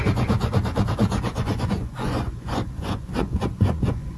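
Fingers scrubbing the pile of a SmartStrand carpet back and forth, agitating a stain to work it out. The strokes come quickly, about five a second, then slow down and space out about halfway through.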